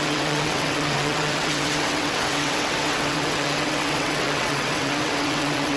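Steady hiss of wind over the onboard camera microphone of a Durafly Tundra RC plane in flight, with the steady hum of its electric motor and propeller underneath.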